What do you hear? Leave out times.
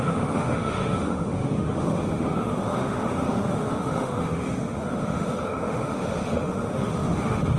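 A machine's engine running steadily under a constant high whine.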